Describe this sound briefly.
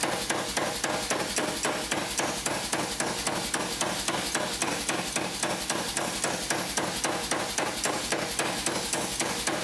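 Power hammer striking hot mild steel on the die in a fast, steady run of blows, drawing out a spatula blade.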